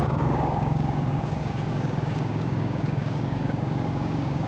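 Steady hum of a running motor-vehicle engine, loudest in the first second and then holding even.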